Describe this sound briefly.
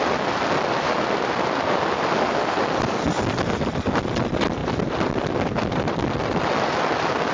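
Loud steady rush of wind over the microphone of a camera moving at downhill speed, with road noise underneath.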